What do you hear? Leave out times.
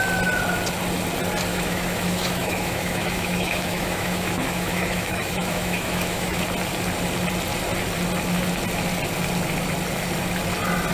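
Water at a rolling boil in a stainless steel saucepan, bubbling steadily over a low steady hum.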